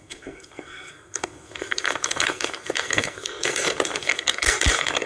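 Clear plastic bag crinkling as it is handled, starting about two seconds in, with the loudest crackles near the end.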